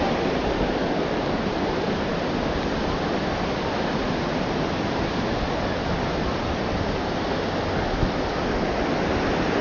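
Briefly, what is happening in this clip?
Ocean surf washing onto the beach, with wind buffeting the microphone.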